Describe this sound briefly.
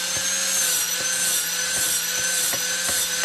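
Electric power tools working a steel blade: a steady, slightly wavering whine with faint regular ticking through most of it.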